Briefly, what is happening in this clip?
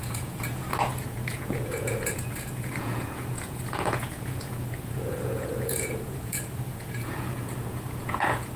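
A poodle eating from a plastic bowl.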